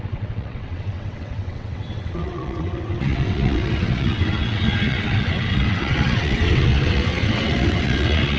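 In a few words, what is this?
car interior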